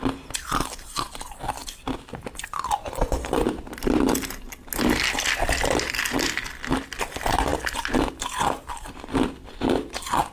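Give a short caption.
Frozen purple ice being bitten and chewed with a long run of rapid, brittle crunches, picked up close by a clip-on microphone.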